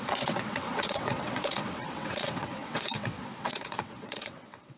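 Socket ratchet clicking in seven short strokes, about one every two-thirds of a second, as it undoes a Torx screw holding a steering wheel's airbag module; the strokes stop about four and a half seconds in.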